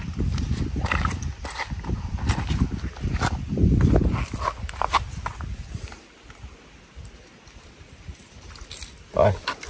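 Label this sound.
fish splashing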